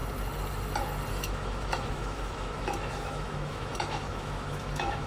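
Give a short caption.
Ribeye steak sizzling in hot oil and butter in a frying pan, a steady frying hiss.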